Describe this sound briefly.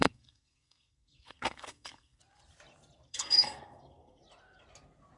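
Doves cooing softly.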